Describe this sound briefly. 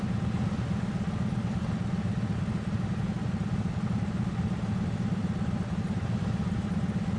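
A queue of motorcycles with their engines running together, making a loud, steady low rumble.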